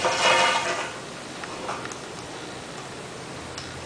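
Pattern-drafting tools on brown paper: one scraping stroke about a second long near the start, then a few faint light ticks as the ruler and pen are handled.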